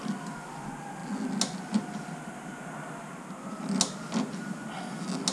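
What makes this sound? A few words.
dent repair tool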